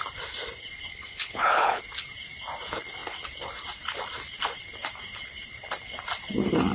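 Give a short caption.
Close-miked eating sounds from hand-eating curry and rice: wet chewing, lip smacks and small clicks, with a couple of brief hums. A steady high-pitched chorus of crickets chirps throughout.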